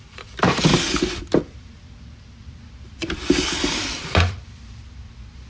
Sound effects > Objects / House appliances
Teak Nightstand Open and Close
A teak wood bedside nightstand is opened and closed.